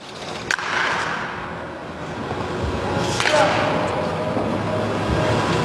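Wooden baseball bat striking balls with two sharp cracks about two and a half seconds apart, over the steady background noise of an indoor practice hall.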